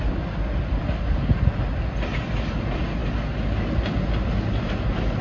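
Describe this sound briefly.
Freight train rolling past with steady wheel and wagon rumble. The VL10 electric locomotive's T9 typhon sounds in short signal blasts.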